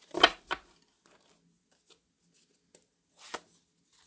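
Oracle cards handled over a table: two sharp taps about half a second in, then quiet, then a few softer taps and card slides near the end as a card is drawn from the deck.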